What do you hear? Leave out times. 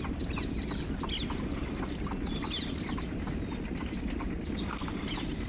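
Small birds chirping in many quick, short calls over a faint low rumble.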